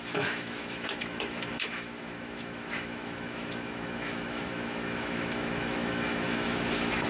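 Steady machine hum in a small room, with a handful of light clicks and plastic rustles from hands handling wires and zip ties at a sump pump's PVC discharge pipe.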